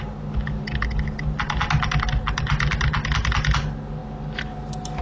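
Computer keyboard keystrokes: a few scattered taps, then a quick run of typing for about two seconds in the middle, then a few more taps near the end.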